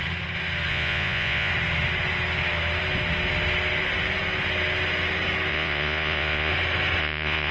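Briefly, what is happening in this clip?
Engine of an ALLTRACK AT-50HD tracked carrier running under load as it climbs a snowy slope, growing steadily louder.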